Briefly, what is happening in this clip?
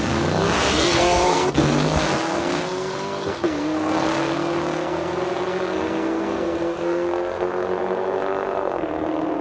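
Drag-racing car engines: a heavy engine idling close by.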